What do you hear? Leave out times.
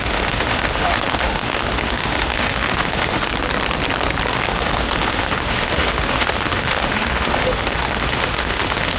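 Steady rain pattering on hard surfaces, a dense hiss of many small drop ticks.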